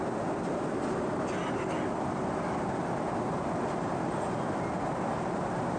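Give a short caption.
Steady jet airliner cabin noise in flight: an even, unbroken rush of engine and airflow noise.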